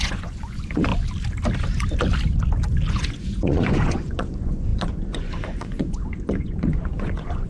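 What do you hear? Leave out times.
Water moving around a fishing kayak on a choppy sea.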